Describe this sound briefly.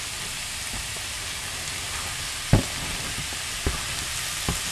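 A wooden spatula knocks against a plate and a nonstick frying pan.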